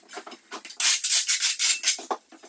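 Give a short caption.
Scraping and rubbing from floor tiling, as a trowel and tiles are worked over thinset mortar.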